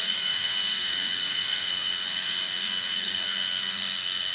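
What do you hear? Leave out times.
Handheld fiber laser welder running a continuous weld on stainless steel sheet.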